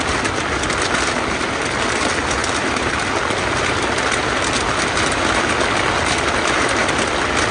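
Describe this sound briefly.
Steady rain falling on a tent tarp, with many separate drops ticking on the fabric.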